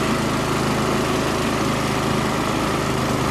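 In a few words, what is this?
ride-on mower engine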